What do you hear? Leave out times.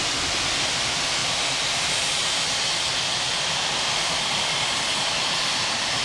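Steam logging train rolling past, its log cars and caboose rumbling over the rails.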